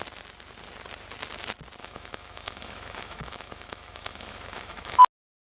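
Film countdown leader: faint crackle and scattered ticks like an old film running through a projector, then one short, loud beep near the end, the two-pop that marks the end of the countdown.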